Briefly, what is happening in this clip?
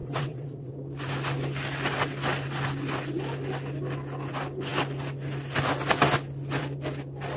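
Thin plastic bags rustling and crinkling in irregular bursts as flatbread is handled and packed into them, over a steady low hum.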